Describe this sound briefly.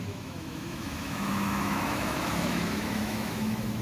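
Diesel engines of Mitsubishi matatus running as they drive through floodwater, with a steady low engine hum and the rush of water sprayed off the wheels.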